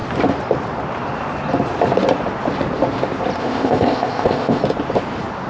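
Footsteps on loose dirt and sand: a run of uneven scuffs and thumps, heaviest near the start and again about three and a half seconds in.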